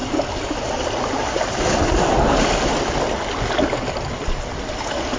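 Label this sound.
ocean waves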